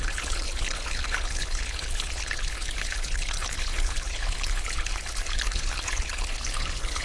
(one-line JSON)
{"title": "fourth pond, piramida, maribor - stream poema for lying trees", "date": "2014-02-03 17:32:00", "latitude": "46.57", "longitude": "15.65", "altitude": "332", "timezone": "Europe/Ljubljana"}